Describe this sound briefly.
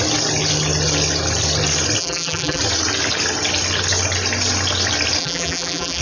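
Chicken curry simmering in oil and gravy in a wok, a soft steady bubbling and sizzling over a low hum.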